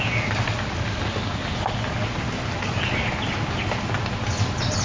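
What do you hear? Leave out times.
Outdoor ambience of scattered light clicks, ticks and scratchy rustles.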